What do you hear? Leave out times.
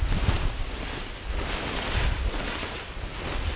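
Heavy fabric car cover being dragged off a snow-covered tractor.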